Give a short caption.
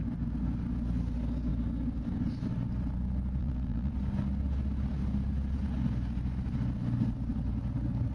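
Off-road 4x4 engine running steadily while the vehicle drives over a rutted, muddy woodland track, heard from inside the cab. The sound is a continuous low rumble whose pitch shifts a little as the revs rise and fall.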